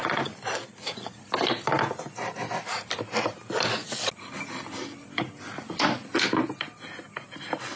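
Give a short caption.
Scattered sharp knocks and clicks of wooden blocks and hand tools (steel square, tape measure, marking gauge) being handled and set down on a wooden workbench, with some rubbing and scraping of marking out.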